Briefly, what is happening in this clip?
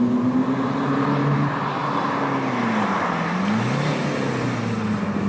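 Nissan Almera 2.2 dCi turbodiesel with a custom Magnaflow exhaust driving past under acceleration.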